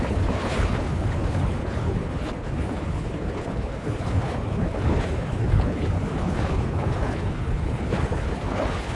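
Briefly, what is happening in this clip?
Ocean waves splashing on a shore: a continuous rush of surf.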